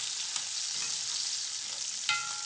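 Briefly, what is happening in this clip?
Oil sizzling steadily in a pan as dried catfish fries with onions and chili pepper, with a spoon stirring and scraping against the pan in many short clicks.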